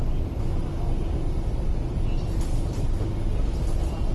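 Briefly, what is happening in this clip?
MTR East Rail Line SP1900 (IKK) train's door-closing warning.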